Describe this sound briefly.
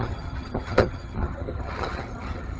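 Irisbus Citelis city bus's natural-gas engine heard from the cab.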